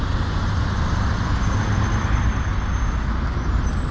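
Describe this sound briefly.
Steady road traffic at a city intersection: cars passing and waiting at the lights, a continuous even noise.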